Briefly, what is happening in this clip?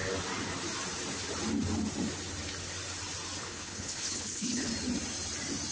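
Pressure washer jet spraying water onto a scooter, a steady hiss with the washer's motor humming low underneath and scattered splashes and knocks.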